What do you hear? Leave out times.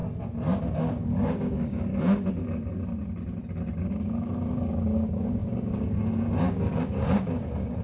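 Car engine running with a deep exhaust rumble, its pitch wavering slightly, with a few short sharp clicks scattered through it.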